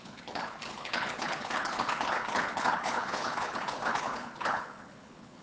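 A small audience applauding: thin, scattered clapping that starts about half a second in, holds for about four seconds and stops near the end.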